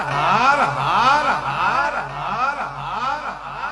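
A male folk singer's voice in a long wordless melismatic run, swooping up and down in pitch about twice a second over a steady low drone, growing quieter toward the end.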